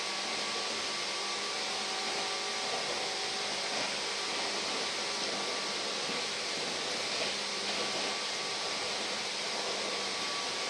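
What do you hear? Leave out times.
Tokyu 8500 series electric train running, heard inside the passenger car.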